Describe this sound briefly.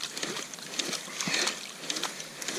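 Water lapping against a plastic kayak hull.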